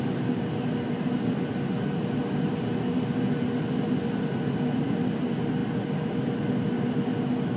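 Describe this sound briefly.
Steady cabin noise of a jet airliner on final approach, heard inside from a window seat beside the engine: a constant rush of engine and airflow with a steady low hum.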